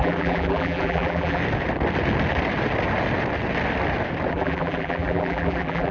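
Wind blowing hard across the microphone: a loud, steady rushing noise with no let-up.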